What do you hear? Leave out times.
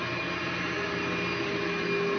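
Old upright carpet-cleaning vacuum running steadily as it is pushed back and forth over carpet. Its motor gives a steady whine with a higher tone above it, swelling a little with the strokes.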